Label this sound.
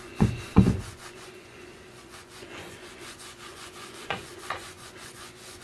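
rag rubbing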